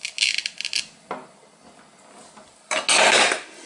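Velcro ripping in short rasps as the two halves of a wooden toy mushroom are pulled apart. About three seconds in comes a louder clatter of the wooden pieces against a wooden cutting board.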